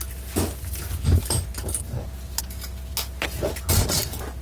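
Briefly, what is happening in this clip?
Irregular metallic clicks and clinks of a valve spring compressor and small steel valve parts on a cast-iron cylinder head as the valve springs are compressed and the valves dismantled. The clinks come in loose clusters with short gaps between them.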